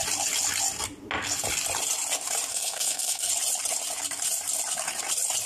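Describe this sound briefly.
Wire whisk beating egg and sugar in a stainless steel mixing bowl: fast, continuous scraping and clinking of the whisk against the metal.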